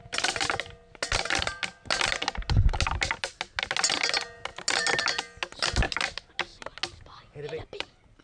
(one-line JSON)
{"title": "Piddle Valley School - Drumming in the woods", "date": "2015-07-15 14:30:00", "description": "Children record others drumming in a nature band with twigs and branches on tree stumps in the forest school.\nRecorded using an H4N zoom recorder and NTG2 Rode microphone.\nSounds in Nature workshop run by Gabrielle Fry.", "latitude": "50.79", "longitude": "-2.42", "altitude": "103", "timezone": "Europe/London"}